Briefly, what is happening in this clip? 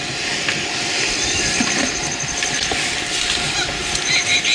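African wild dogs twittering while feeding at a kill: scattered high-pitched chirping calls.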